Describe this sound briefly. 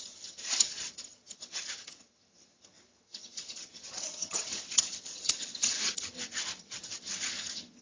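Hand rubbing salt into a slab of honeycomb with bee larvae on an aluminium tray.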